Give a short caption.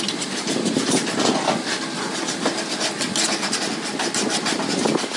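Small steel trowel scraping and clicking against a mortar hawk and the column's moulding as wet mortar is worked on, a quick irregular run of short scrapes and taps. A steady engine-like hum runs underneath.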